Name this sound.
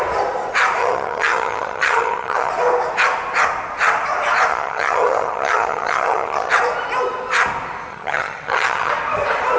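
dog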